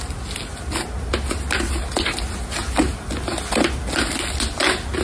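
Slime being squeezed and folded by hand, giving faint, irregular small clicks and pops, about a dozen over a few seconds.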